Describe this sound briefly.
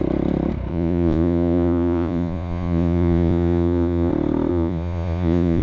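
2015 Husqvarna FE350's single-cylinder four-stroke engine running under load on a dirt trail.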